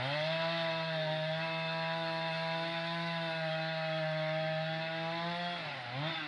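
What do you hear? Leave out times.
Petrol chainsaw cutting into a tree trunk.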